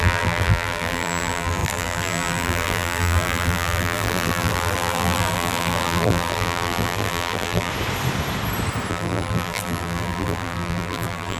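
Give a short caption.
Street traffic.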